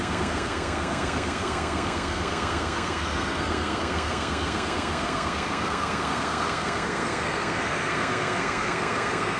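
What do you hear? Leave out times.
Accommodation air-conditioning plant with its Emerson Copeland scroll compressor running: a steady, loud machinery drone with an even high whine over it.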